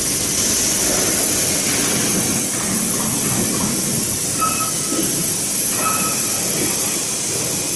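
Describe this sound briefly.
Steady machinery noise in a metal fabrication workshop.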